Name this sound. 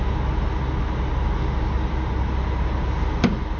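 truck engine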